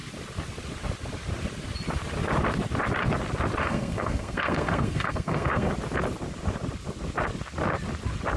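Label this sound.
wind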